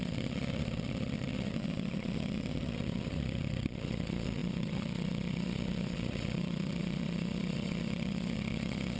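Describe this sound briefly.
Racing kart's engine running hard and steady at high revs, heard on board, with a few brief dips where the throttle eases.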